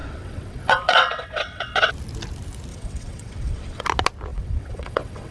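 Metal pan lid clanking onto a frying pan: two sharp metallic clanks about a second in that ring briefly, then a few lighter clicks around four seconds.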